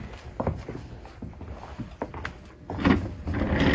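Handling noise as a person moves from the pressing station to the cutting table: scattered soft knocks and rustles, then a louder low rumble and knocks about three seconds in as she settles at the cutting mat.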